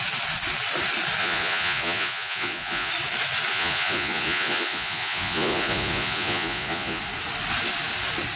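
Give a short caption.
Chopped fresh fenugreek leaves sizzling in hot oil in a stainless steel kadhai while a steel spoon stirs them, clicking and scraping against the pan many times.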